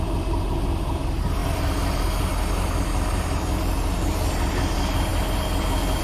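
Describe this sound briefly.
Inboard boat engine idling steadily, heard close up from the open engine hatch.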